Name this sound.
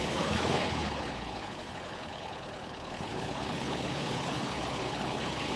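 van engine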